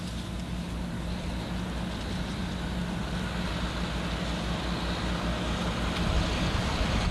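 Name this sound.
combine harvester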